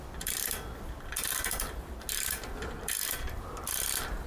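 Socket ratchet wrench clicking in five short runs, about one a second, as it is swung back and forth to tighten a front-fork mounting bolt on a motorcycle.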